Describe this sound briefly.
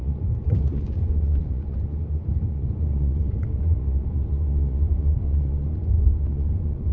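Heavy truck driving at road speed, heard from inside the cab: a steady low rumble of engine and tyres, with a few faint clicks scattered through it.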